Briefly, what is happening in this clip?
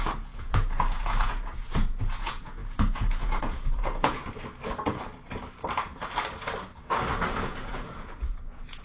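Plastic wrapping crinkling and tearing as a hockey card box is opened and its card packs are pulled out and handled, in irregular rustles with occasional knocks of cardboard on the counter.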